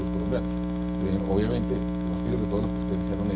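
Steady electrical mains hum, a low buzz of several steady tones, running under the programme audio.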